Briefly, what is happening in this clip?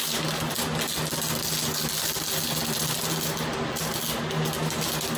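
A steady low mechanical hum, with a few light scrapes and taps as epoxy is worked along a countertop edge by a gloved hand.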